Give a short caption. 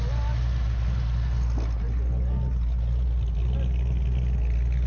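Classic cars' engines running as the cars roll past in a line, with a steady low rumble that shifts pitch a few times.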